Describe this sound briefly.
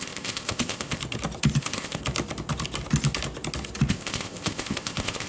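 Hansung GK993B mechanical keyboard with low-noise (silent) red switches being typed on continuously.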